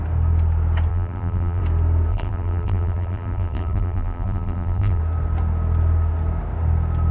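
Fishing boat's engine running steadily with a loud low drone, a faint steady whine above it, and scattered sharp clicks about once or twice a second while a longline pays out of its tub over the stern.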